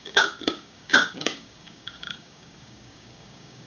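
Two short puffs from a pressurised asthma inhaler, each paired with a sharp gasping breath in, about a second apart, then a few faint clicks.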